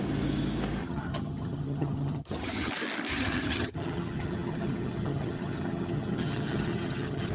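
Charter fishing boat's engine running steadily at trolling speed, a low even drone. It drops away for a moment about two and a half seconds in, leaving only a high hiss, then comes back.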